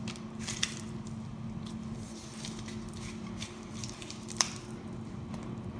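Soft cookie dough squeezed from a piping bag onto parchment paper, with faint squishing and small clicks, and one sharper click a little before four and a half seconds in, over a steady low hum.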